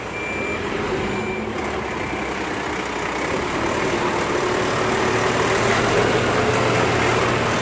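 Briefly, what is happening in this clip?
Volvo FE 300 refuse truck's diesel engine running as it manoeuvres, its reversing alarm beeping and the engine dropping and rising in pitch.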